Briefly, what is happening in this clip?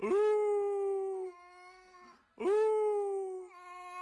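Long, drawn-out animal howls: one steady held note.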